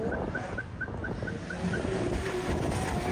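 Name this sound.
drift car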